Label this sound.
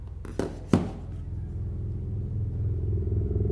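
speaker hum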